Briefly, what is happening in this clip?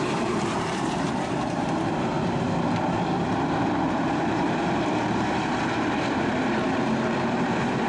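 A pack of hobby stock cars racing on a dirt oval, their engines running together in a loud, continuous mix. Several overlapping engine pitches waver up and down as the cars accelerate and lift through the turns.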